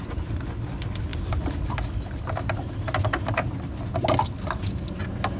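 Spin-on diesel fuel filter canister being unscrewed by hand from its housing: light, irregular clicks, taps and scrapes of the hand and the metal canister, a little louder about four seconds in.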